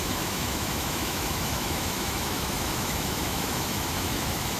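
Steady rush of river water pouring over a weir, an even noise heaviest in the low end, with no breaks.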